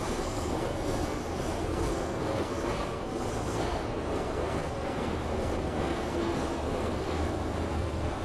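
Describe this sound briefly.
Metro train running at speed, heard from inside the passenger car: a steady rumble of wheels and motors, with the rattle of the car body and frequent short clicks from the wheels on the track.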